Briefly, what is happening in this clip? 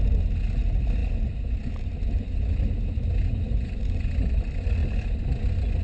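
Old Jeep driving along a rough dirt trail, picked up by a camera on its hood: a steady, uneven low rumble of engine and road, with occasional jolts from the bumps.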